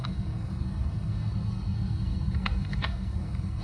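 Laptop keyboard keystrokes, a few separate key clicks as a word is typed: two near the start, a pause, then three more toward the end. A steady low hum runs underneath.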